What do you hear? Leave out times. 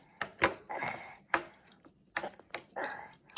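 A metal baby spoon clinking and scraping against a small plastic bowl as a toddler scoops up food: a quick, irregular run of sharp taps.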